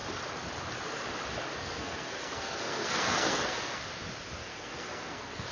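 Small Black Sea waves breaking and washing up onto a sandy shore, with one wave swelling louder about three seconds in.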